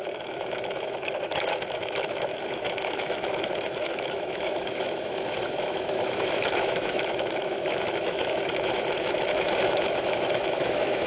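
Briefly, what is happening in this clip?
Mountain bike rolling along a dirt trail.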